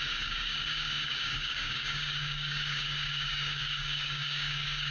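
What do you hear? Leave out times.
Car cruising at highway speed: a steady low engine drone under loud, even road and wind noise.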